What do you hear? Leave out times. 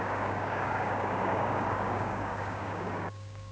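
Steady outdoor street noise, a wash of city traffic.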